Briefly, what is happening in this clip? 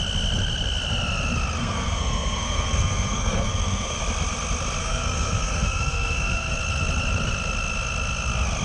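Radio-controlled buggy heard from its own onboard camera.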